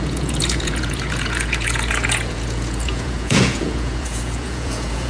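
Water poured from a glass carafe into a paper cup, a soft trickle filling the cup. A little under three and a half seconds in comes a single sharp knock as the carafe is set back down on the tray.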